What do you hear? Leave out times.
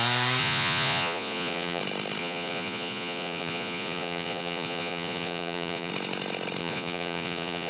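Stihl two-stroke chainsaw cutting into a tree trunk to fell it: the saw idles steadily.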